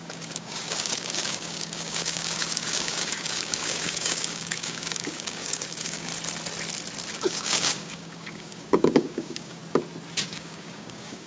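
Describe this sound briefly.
Raccoon chewing and biting grapes: scattered sharp clicks.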